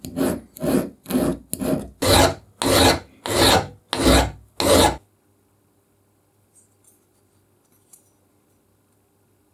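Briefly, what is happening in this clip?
Hand file rasping along the edge of a steel rebar-cutter jaw.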